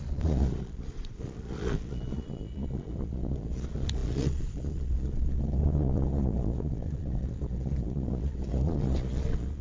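Wind buffeting a camera microphone in a steady low rumble, with a couple of sharp clicks about four seconds in.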